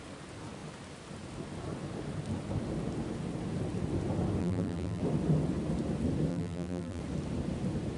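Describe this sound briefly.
Steady rain with two long rolls of thunder.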